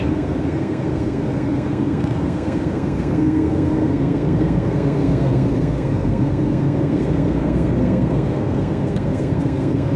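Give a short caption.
City bus heard from inside the passenger cabin while driving: a steady low drive hum and road rumble.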